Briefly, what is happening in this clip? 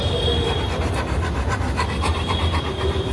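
A dog panting steadily over a low, steady background rumble.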